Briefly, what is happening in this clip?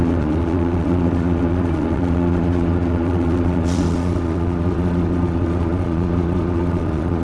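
Leyland Olympian double-decker bus's Cummins LT10 diesel engine running at a steady speed, heard from on board.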